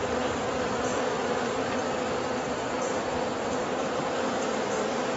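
Honey bees buzzing in a steady, even hum over an open top-bar hive, the drone of many wings holding one clear pitch throughout.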